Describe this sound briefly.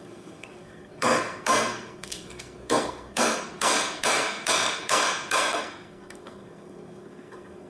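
Metal-on-metal tapping as a new bottom bearing is gently tapped into a vacuum cleaner's caster housing with locking pliers.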